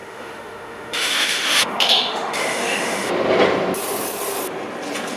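Aerosol deodorant sprayed in three short bursts of hiss, each about a second long, a second or so apart, with a small click between the first two.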